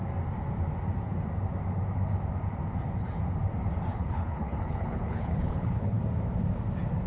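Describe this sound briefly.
Tyne and Wear Metrocar running along the line, heard from inside the car: a steady rumble of wheels on rail and running gear.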